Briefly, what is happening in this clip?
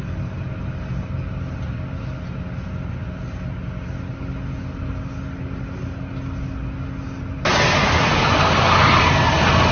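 Car wash machinery running with a school bus's engine idling in the wash bay.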